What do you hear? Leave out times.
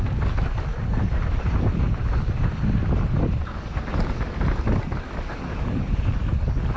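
Wind buffeting the microphone: a loud, continuous low rumble with a rushing hiss and frequent small knocks and rattles.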